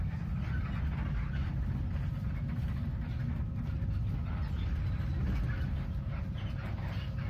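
Golden Dragon XML6125J28C city bus heard from inside the passenger cabin: a steady low engine and drivetrain rumble with an even background of road and cabin noise.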